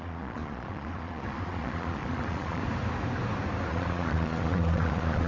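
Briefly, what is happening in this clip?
Tokyo Monorail train passing on its elevated concrete guideway.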